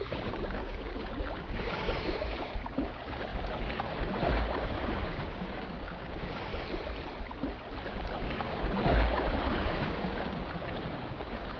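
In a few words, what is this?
water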